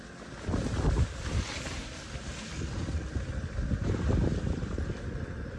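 Wind buffeting the microphone in irregular gusts: low rumbling blasts about half a second in and again about four seconds in.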